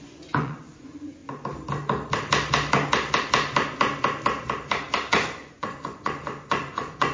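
Kitchen knife chopping a tomato on a wooden cutting board: rapid, even strokes of the blade knocking the board, about six a second, with a short break about two-thirds of the way through.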